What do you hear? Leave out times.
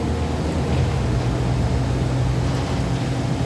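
A 2012 Gillig Advantage low-floor city bus's engine heard from inside the cabin.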